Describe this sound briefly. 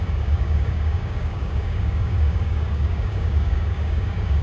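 Steady low rumble in a Boeing 777-300ER cockpit with the auxiliary power unit running at full speed.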